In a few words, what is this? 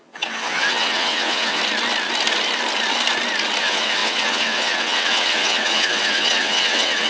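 toy motor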